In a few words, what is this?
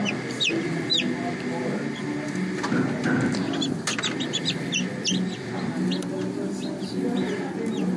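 chick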